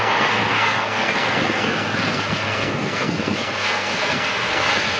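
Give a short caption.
Lockheed CC-130J Hercules's four Rolls-Royce AE 2100 turboprops and six-blade propellers running loud as the aircraft touches down and rolls out along the runway.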